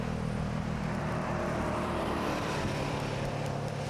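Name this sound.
motorcycle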